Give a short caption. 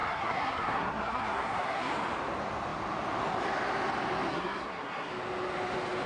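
Steady motorway traffic: articulated lorries and cars passing below, a continuous rush of tyre and road noise that swells and eases as each vehicle goes by, with the low drone of lorry engines at times.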